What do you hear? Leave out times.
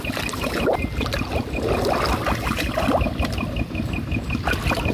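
Irregular splashing and sloshing of shallow muddy water as bare hands dig and scoop through the mud, with the wet sloshing of wading steps.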